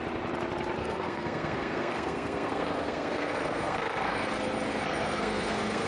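UH-1J helicopter hovering low and edging closer: a turbine whine over the even chopping of its two-bladed rotor, growing gradually louder.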